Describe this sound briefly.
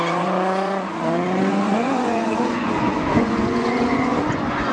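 Drift car engines revving hard, their pitch swinging up and down with the throttle.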